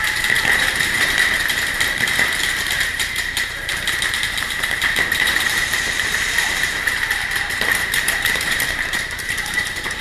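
Paintball markers firing strings of rapid shots, heard as quick clusters of sharp pops, over a steady high-pitched hum.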